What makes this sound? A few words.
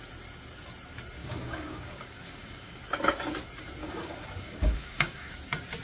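frying pan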